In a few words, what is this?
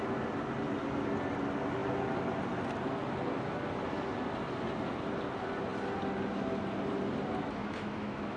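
ambient noise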